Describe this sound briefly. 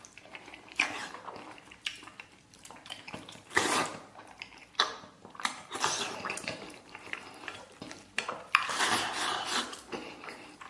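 Close-miked eating: chewing and slurping of braised pork hock, noodles and rice, with wooden chopsticks clicking and scraping against a stainless steel bowl.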